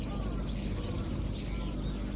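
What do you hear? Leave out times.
Wild birds chirping, with many short high chirps repeating throughout, over a steady low hum.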